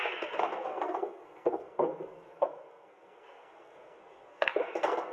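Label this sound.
pool balls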